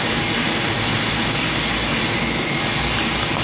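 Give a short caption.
A few light clinks of a metal spoon and fork against a food container.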